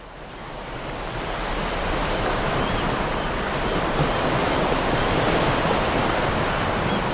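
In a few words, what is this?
ocean waves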